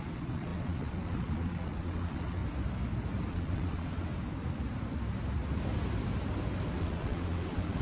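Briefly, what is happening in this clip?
Flash-flood torrent of muddy water rushing through a rocky wadi: a loud, steady rush of water.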